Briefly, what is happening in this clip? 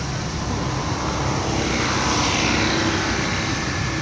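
Motor vehicles passing by one after another.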